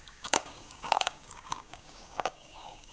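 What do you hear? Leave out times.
Crunchy chewing of broken slate bar pieces close to the microphone.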